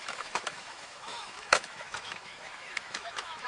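Football helmets and shoulder pads clacking as players block on a play: a scatter of sharp knocks, the loudest about one and a half seconds in, over faint distant voices.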